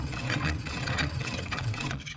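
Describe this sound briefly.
A Zetec piston ring's end being filed to open up its ring gap, which measured slightly tight.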